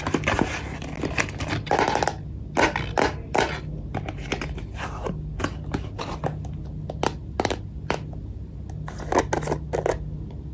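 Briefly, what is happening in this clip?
Close handling of a cardboard box and a white plastic jar of clay mask: scattered sharp taps, clicks and short scrapes of cardboard and plastic as the jar is slid out of the box and its lid taken off.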